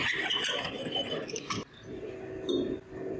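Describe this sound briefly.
Power drill driving a large twist drill into the steel of the axe head, a loud, steady cutting noise as it bores the hole.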